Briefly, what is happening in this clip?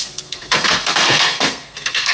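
Crockery plates and cutlery clinking and clattering as a meal is served, with irregular knocks and a few longer bouts of clatter.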